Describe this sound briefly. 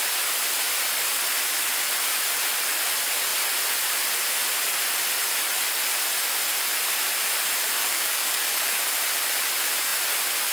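75-tonne-class liquid-propellant rocket engine in steady firing on a test stand: an even, unchanging hiss with little low rumble.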